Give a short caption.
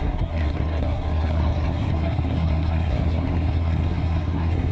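V-twin cruiser motorcycle engine running at road speed, with steady wind and road noise.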